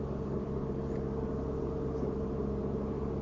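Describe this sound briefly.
Steady low rumble and hum of traffic on the elevated toll road overhead, holding at an even level throughout.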